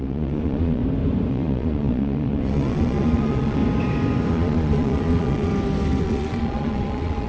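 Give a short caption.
A handheld electric tool running as it chamfers the edge of a glulam timber beam, its whine shifting slightly in pitch under load.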